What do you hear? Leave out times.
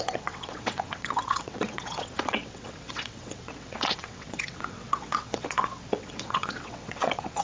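Close-miked, open-mouthed chewing of sticky Swedish candy: continuous, irregular wet smacks and clicks as the candy sticks to the teeth.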